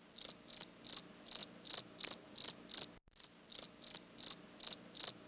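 Cricket chirping: short, high-pitched chirps repeated evenly at about three a second, with a brief break about halfway through.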